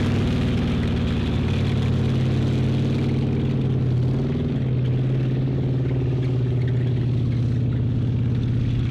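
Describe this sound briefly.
M3A1 Stuart light tank running across a field, its engine note steady.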